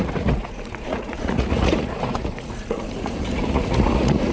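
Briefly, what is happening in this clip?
Mountain bike riding down a downhill dirt trail: steady loud rolling and rattling noise from the tyres and bike, dipping briefly a few times.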